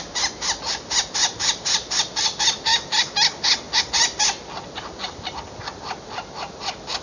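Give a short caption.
European green woodpecker chick begging at the nest hole.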